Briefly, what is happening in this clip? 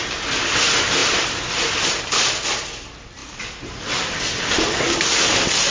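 Metal wire shopping cart rattling and clanking as it is taken from a row of nested carts and pushed.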